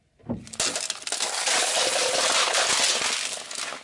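Car tyre rolling over clear plastic cups packed with Skittles: the cups crackle and split and the hard-shelled candies burst out and scatter with a dense clatter. It starts just under a second in and lasts about three seconds.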